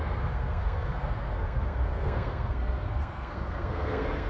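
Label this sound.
jet engine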